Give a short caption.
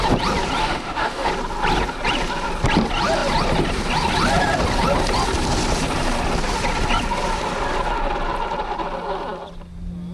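Onboard sound of a Traxxas Rustler 4x4 RC truck running on 3S through a Castle SW4 speed control: the motor and gears whine, rising and falling with the throttle, over the scrape of tyres through dirt and dry leaves.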